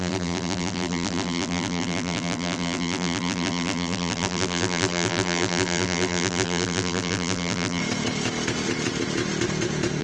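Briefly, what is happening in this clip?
ČZ 175 type 505 cargo scooter's 175 cc single-cylinder two-stroke engine running steadily, freshly revived after standing for years.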